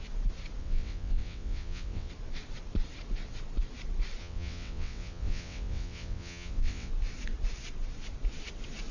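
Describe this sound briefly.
Many quick, irregular clicks and taps over soft low thuds.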